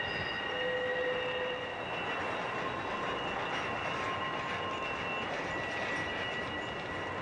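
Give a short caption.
Intermodal freight cars rolling around a tight curve, with a steady high-pitched wheel squeal in several held tones over the rumble of the cars.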